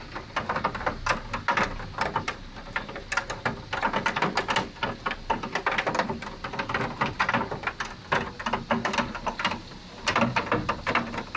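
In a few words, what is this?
hail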